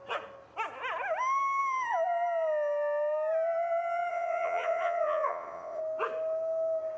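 Red wolves howling in chorus with other wolves: several long howls overlap at different pitches, starting with wavering, rising notes about half a second in, with a few short yips. After a short break about five and a half seconds in, a single long, steady howl carries on.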